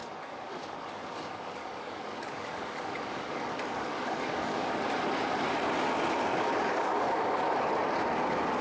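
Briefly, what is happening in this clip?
A diesel locomotive hauling passenger coaches passes close beneath.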